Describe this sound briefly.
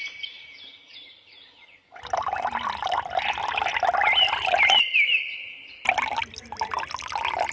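Birds chirping, with liquid poured from a small plastic cup into a bottle cap in two spells separated by a short pause.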